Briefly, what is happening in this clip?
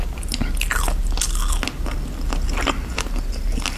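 Close-miked chewing of a mouthful of nori-wrapped sushi roll topped with orange fish roe: an irregular run of sharp wet clicks and small crunches.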